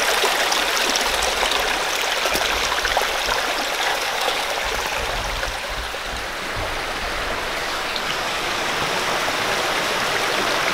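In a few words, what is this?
creek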